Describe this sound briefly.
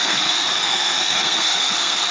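A homemade CNC router's spindle running steadily with a high whine as its bit carves into a wooden board, with a lower tone that wavers as the cut goes on.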